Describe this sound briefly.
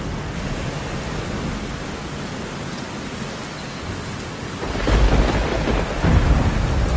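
Thunderstorm soundtrack of the AtmosFx Dripping Blood lightning effect.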